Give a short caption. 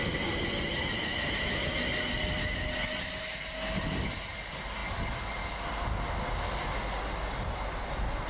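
London Midland Class 350 Desiro electric multiple units: the first pulls away with its traction motors whining in slowly rising pitch.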